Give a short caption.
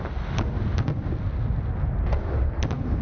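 Aerial firework shells bursting in quick succession: many sharp bangs and cracks over a continuous low rumble.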